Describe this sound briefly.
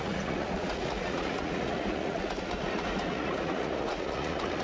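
Steam-hauled passenger train running past, with a rapid rhythmic clatter of coach wheels over the rail joints.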